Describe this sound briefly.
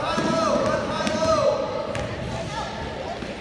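Basketball being dribbled on a hardwood gym floor during a youth game.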